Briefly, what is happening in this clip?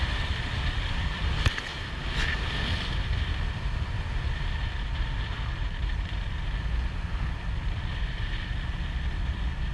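Cruiser motorcycle engine running steadily at road speed, with wind and road noise on a handlebar-mounted camera.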